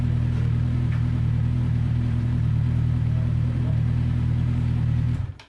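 Small engine of a home-built off-road buggy idling steadily, then switched off about five and a half seconds in, cutting out abruptly.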